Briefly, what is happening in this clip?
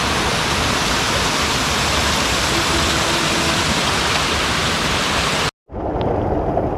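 Waterfall pouring into a rock pool, a steady, even rush of water.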